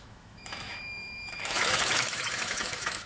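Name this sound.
model engine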